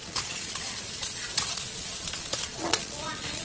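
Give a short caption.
Fried rice with beef and egg sizzling in a wok as a metal spatula stirs and scrapes it, with irregular sharp clinks of the spatula against the pan over a steady low hum.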